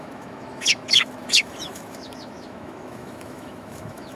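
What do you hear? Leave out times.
Eurasian tree sparrows giving short, sharp chirps, scattered singly and in quick groups of two or three.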